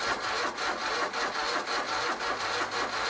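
Gravely 260 riding mower's engine being turned over by its starter, cranking in a quick, even rhythm without catching. It doesn't sound like it wants to start, which the owner takes for the engine not getting fuel.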